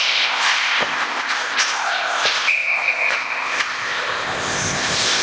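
Ice hockey game sounds in an arena: sharp cracks and thuds of sticks, puck and bodies against the boards over a steady din of crowd voices, with a steady high tone lasting about a second about two and a half seconds in.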